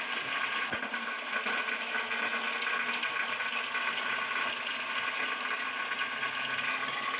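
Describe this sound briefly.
Small belt-driven grass chopper, powered by an electric motor, running at speed: a steady whirring of the spinning blades with a scatter of small ticks as green leaves are shredded.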